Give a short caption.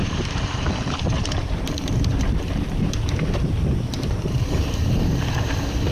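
Mountain bike riding fast down a dirt trail: tyres rumbling over the dirt and wind buffeting the camera microphone.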